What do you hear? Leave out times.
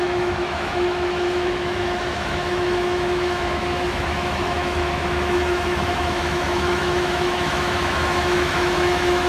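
Class 18E electric locomotive standing with a steady electric hum and a held whine over a low rumble.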